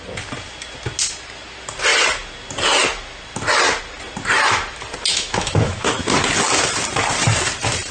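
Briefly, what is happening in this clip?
A Topps Chrome trading card box being torn open by hand, its packs crinkling as they are handled: a long run of short rips, crinkles and rustles of paper and foil wrapping.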